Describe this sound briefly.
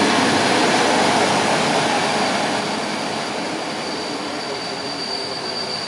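PKP Intercity passenger coaches rolling past along the platform: a steady rush and rumble of wheels on rails.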